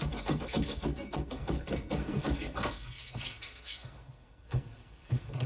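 Scraping, rubbing and clicking of a metal pipe fitting being worked onto a copper pipe inside an open wall cavity, busiest for the first three seconds, then a few scattered clicks.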